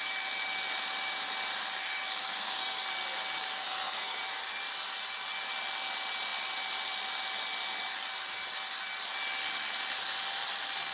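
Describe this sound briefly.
Corded electric dog clippers running steadily with a constant whine, the blade cutting through a miniature schnauzer's curly coat.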